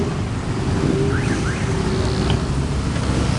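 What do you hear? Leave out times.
A stream of motorcycles riding past one after another, many engines running together.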